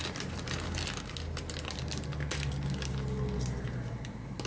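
Clear plastic bag crinkling with many small irregular clicks as it is handled and cut open with pocket-knife scissors.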